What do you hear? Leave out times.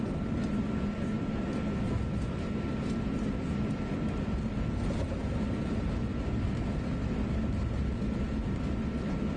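Cabin noise inside an Airbus A350-900 taxiing on the ground: a steady low rumble with a thin, steady high whine over it and a few faint light rattles.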